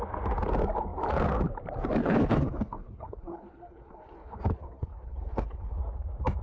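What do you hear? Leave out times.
Water splashing and sloshing as a striped bass is landed in a net, with repeated knocks and a heavy low rumble of handling on the microphone.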